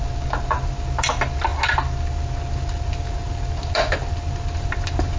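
Irregular metallic clicks and clinks of hand tools working on the bolts and bracket of a knee scooter's engine mount while the engine is unbolted, with a sharper clank about a second in and another near four seconds. A faint steady hum runs underneath.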